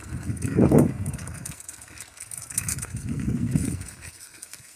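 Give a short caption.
Bicycle ride on a dirt forest trail.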